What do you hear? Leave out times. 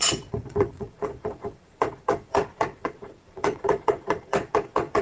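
Light taps and clicks of rubber-stamping supplies being handled on a craft table.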